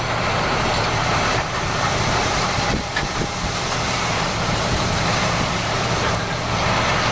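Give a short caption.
Seed corn picker's hopper dumping ears of corn into a semi trailer: a steady rush of ears pouring in, with a few short knocks, over the machine's engine running at a steady drone.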